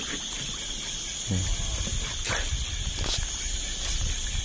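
Steady chorus of forest insects, several shrill high tones held constant, with a few sharp ticks scattered through it.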